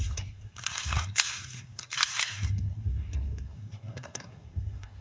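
Spring-powered airsoft pistol handled and fired with a 0.20 g BB over a chronograph: a series of sharp clicks and snaps, the sharpest about a second in. This stock spring gives about 143 fps.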